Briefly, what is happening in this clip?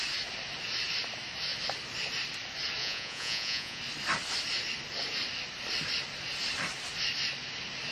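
Insects chirping in a fast, even pulsing rhythm, with a couple of faint knocks.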